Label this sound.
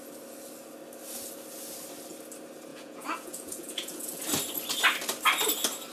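dog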